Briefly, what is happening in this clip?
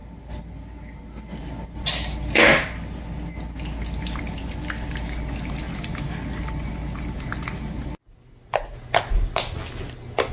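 Homemade slime being worked by hand: first a wet squishing as it is stirred in a glass bowl.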